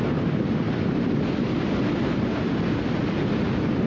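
Steady road and wind noise of a car driving along at speed, with wind buffeting the microphone.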